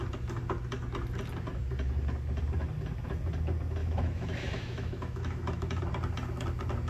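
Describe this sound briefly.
Rapid, uneven clicking of a hand-cranked screw mechanism as its crank is turned, working a model landing-gear strut. A steady low hum runs underneath.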